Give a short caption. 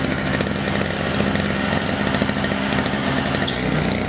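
Toro Power Clear 210E single-stage snowblower running steadily while throwing wet, slushy snow.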